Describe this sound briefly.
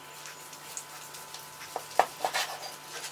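A carving knife slicing through a roast beef tenderloin on a wooden cutting board, held by a carving fork.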